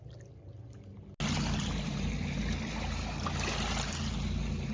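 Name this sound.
lake waves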